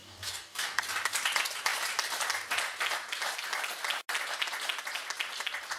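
Audience applauding, the clapping starting about half a second in and going on steadily.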